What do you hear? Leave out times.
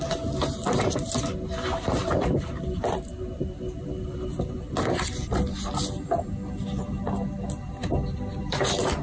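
Paper rustling and crackling as a large printed wall calendar and photo cards are handled and their pages turned, in short scattered bursts.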